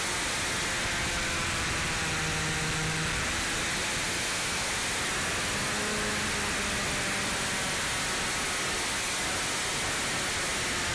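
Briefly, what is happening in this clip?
Motorcycle ridden at speed through bends: loud, steady wind rush over the microphone. Under it the engine note dips and rises again several times as the rider eases off and accelerates.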